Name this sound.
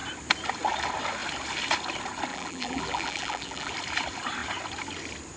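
water splashing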